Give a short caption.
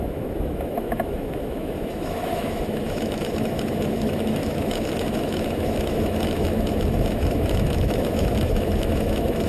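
Wind rushing over the camera microphone.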